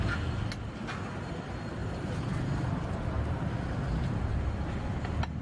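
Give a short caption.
Steady outdoor street noise with a low rumble of passing traffic, broken by a few sharp clinks.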